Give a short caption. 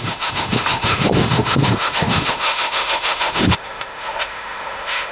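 Bench metalwork on steel tube. First comes a long run of light sharp metal taps and scrubbing as weld slag is chipped and brushed off.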